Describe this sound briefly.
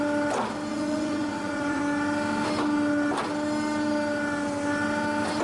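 BrikStar 200-16 hydraulic sawdust briquetting press running: a steady pitched whine.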